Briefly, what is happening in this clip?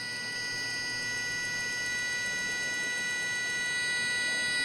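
Home-built IGBT boost converter running under load, giving off a steady high-pitched electrical whine made of several fixed tones. It is boosting a roughly 20 V battery to about 100 V. The whine grows a little louder.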